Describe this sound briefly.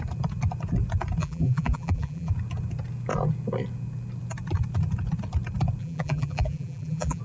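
Typing on a computer keyboard.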